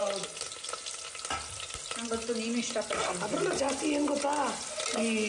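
Steel ladle stirring and scraping against the inside of an aluminium pressure cooker as sliced onions and chillies fry in oil, with a light sizzle and repeated short metal scrapes.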